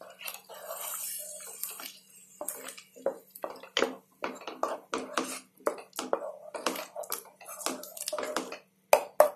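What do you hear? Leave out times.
A wooden spatula stirring and scraping a thick, wet masala gravy around a metal pan: a run of quick, irregular knocks and scrapes, over a faint steady hum.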